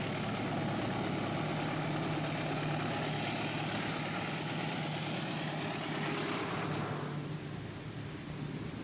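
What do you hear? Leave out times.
Diesel locomotive of a long freight train passing close by.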